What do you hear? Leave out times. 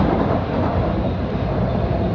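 Interior of a PATH PA-5 subway car running through a tunnel: a steady, loud rumble of wheels on rail.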